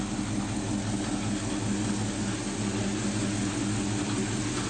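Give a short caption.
1984 Chevrolet C10 pickup's small-block V8 idling steadily.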